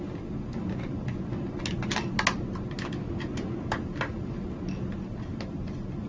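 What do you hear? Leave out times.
Irregular light clicks and taps of hand tools and screws on the metal and plastic parts of a circuit breaker, some in quick clusters, over a steady low hum.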